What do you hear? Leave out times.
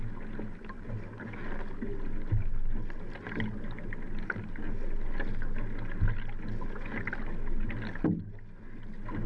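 Nelo Vanquish sprint racing kayak underway at race pace: water rushing along the hull with a splash from the paddle blade at each stroke, heard up close from the back deck.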